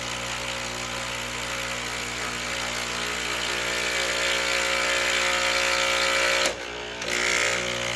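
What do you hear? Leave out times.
Capsule coffee machine's water pump buzzing steadily as it pushes hot water through with no capsule in, on a water-only test run after the heater connection was reconnected.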